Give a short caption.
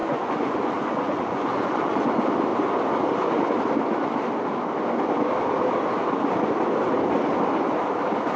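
Express passenger train running at speed, heard from on board: a steady rolling rumble with wheels clicking over rail joints now and then.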